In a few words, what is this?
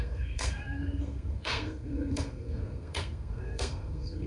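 click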